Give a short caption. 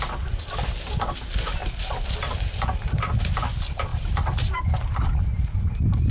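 Strong wind buffeting the microphone in a steady low rumble, with scattered crackles and clicks of dry leaves and twigs.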